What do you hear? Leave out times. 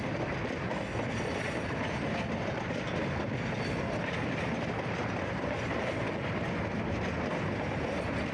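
Empty freight train's open wagons rolling past close by, wheels clacking over the rail joints.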